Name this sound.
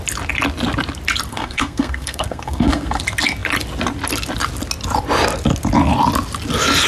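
chewing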